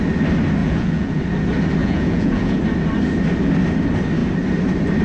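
X1-class tram running along street track, heard from inside its driver's cab: a steady low rumble from the wheels and running gear, with a faint steady whine above it.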